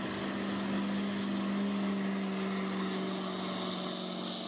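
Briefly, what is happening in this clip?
Ford Super Duty pickup's diesel engine running hard under load as it drags a weight-transfer pulling sled through dirt. The steady engine drone climbs slightly in pitch.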